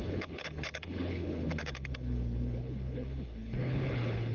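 1989 Jeep Wrangler's engine running under throttle off-road, its note shifting and rising about three and a half seconds in. Two short clusters of sharp rattling clicks come about a half and one and a half seconds in.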